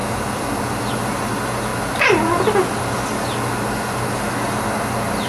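Domestic cat giving one short meow that falls steeply in pitch, followed by a brief weaker note, as it vocalizes at birds outside a window.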